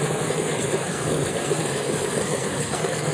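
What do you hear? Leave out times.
Fast-flowing water rushing steadily down a narrow channel: a loud, even rush.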